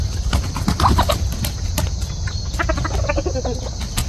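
Chickens clucking in short calls, about a second in and again as a run of falling clucks around three seconds in.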